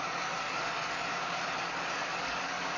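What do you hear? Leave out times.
John Deere 8410T track tractor's six-cylinder diesel engine running steadily as it drives up the ramps onto a trailer.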